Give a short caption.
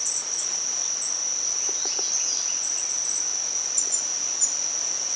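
Steady high-pitched drone of insects in the garden, with brief scattered chirps from small birds at a seed feeder and a few soft taps.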